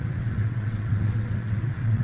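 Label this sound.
paper handling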